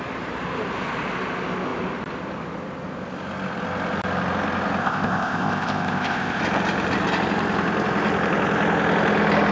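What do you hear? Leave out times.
A heavy vehicle engine running steadily at a construction site.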